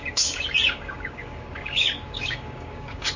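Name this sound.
birds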